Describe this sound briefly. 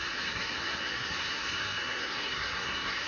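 Small gas engine of a motorized bicycle running while riding.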